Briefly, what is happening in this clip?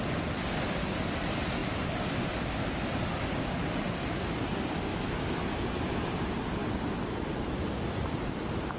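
Waterfall pouring through a narrow rock canyon: a loud, steady rush of falling water.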